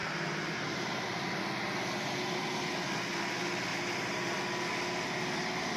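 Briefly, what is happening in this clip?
Massey Ferguson farm tractor's diesel engine running under load as it reverses a trailer loaded with sand.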